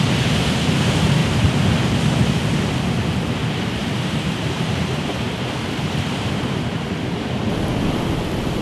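Steady wash of sea surf and wind along a rocky shore, an even noise with no distinct events.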